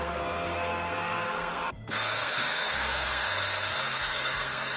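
Chamber vacuum sealer's pump running with a steady hum as its vacuum cycle starts. About two seconds in, the sound cuts to a louder, brighter, even rush of hissing air.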